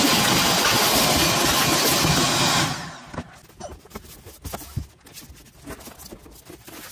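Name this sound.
pressure washer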